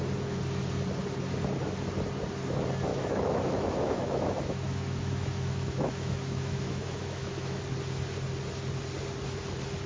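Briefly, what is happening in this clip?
A motorboat's engine runs at a steady hum while water rushes past the hull.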